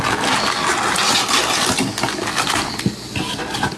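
Topps Series 1 baseball card packaging being torn open by hand: cardboard and wrapper rustling and crinkling, with a few sharp crackles about two and two and a half seconds in.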